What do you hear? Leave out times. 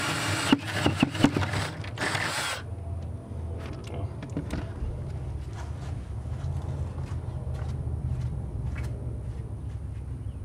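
Ryobi cordless drill boring through a wooden cabinet board with a spade bit.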